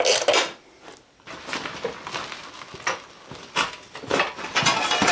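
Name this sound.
drill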